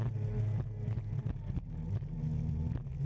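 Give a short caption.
Jet ski engine running at speed, its pitch rising and falling with the throttle, with water rushing and spray slapping against the hull.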